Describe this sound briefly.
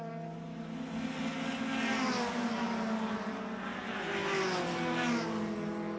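Several saloon race cars running hard as a pack goes by. Their engine notes fall in pitch several times, with short rushes of louder noise as cars pass close.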